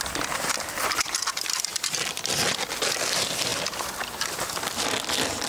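Plastic film wrapping of a compressed Knauf Nord insulation pack being opened and crinkled: a dense, crackling rustle of handled plastic.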